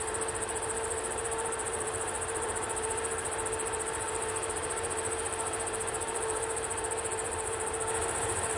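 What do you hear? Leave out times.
Crickets chirring in a continuous high band over the steady hum of combine harvesters working the field.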